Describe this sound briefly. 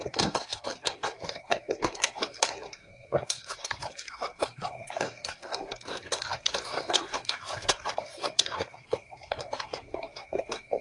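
Close-miked chewing of fried rice: many quick, irregular wet mouth clicks and smacks, with light taps of fingers picking grains off a metal tray. A faint steady high tone runs underneath.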